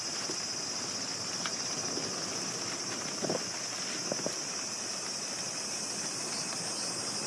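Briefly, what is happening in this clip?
A steady, high-pitched chorus of insects, dense and unbroken, with a few faint clicks scattered through it.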